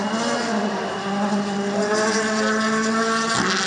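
Rally car engine at high revs as the car speeds past on the gravel stage, its pitch rising and falling with the throttle and holding high, with a brief break about three and a half seconds in.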